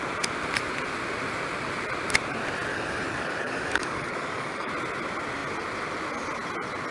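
Steady rushing roar of tsunami surf breaking on the reef and washing over the flooded shore, with a few sharp clicks over it, the loudest about two and a half seconds in.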